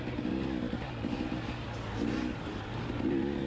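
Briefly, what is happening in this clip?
KTM dirt bike engine under race throttle, the revs climbing and dropping again and again as the rider gets on and off the gas.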